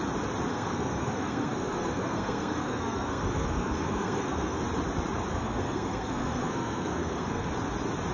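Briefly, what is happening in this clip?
A rain-swollen mountain creek rushing over rocks and small cascades: a steady, unbroken wash of whitewater.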